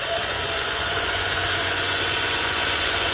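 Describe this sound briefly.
Singer 401A sewing machine running at speed, speeding up as it starts, stitching a decorative embroidery pattern at a very short stitch length.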